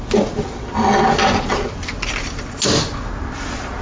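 Flat steel bars for a 15N20 and 1095 Damascus billet being stacked by hand: faint sliding and a few light clicks of plate on plate, the sharpest near three seconds in.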